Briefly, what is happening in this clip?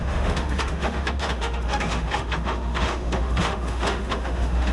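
Excavator diesel engine running steadily, heard from inside the operator's cab, with frequent sharp clicks and rattles as the bucket works loose soil and rock.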